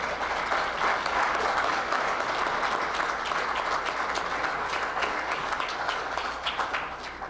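Audience applauding, many hands clapping together. The applause fades near the end and then cuts off abruptly to silence.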